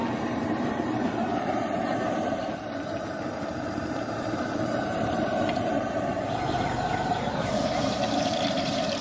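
Steady mechanical rumble, like an engine or burner running. A crackling hiss joins about seven and a half seconds in.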